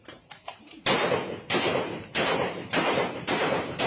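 Remington rifle fired repeatedly into the air: a fast string of very loud shots, about one every 0.6 seconds, beginning about a second in, each blast smearing into the next.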